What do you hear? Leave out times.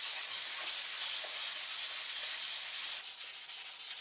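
Steel butcher-knife blade rubbed back and forth by hand on wet sandpaper, stripping the old black finish.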